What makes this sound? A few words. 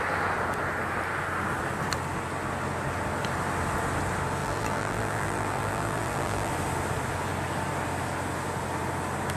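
traffic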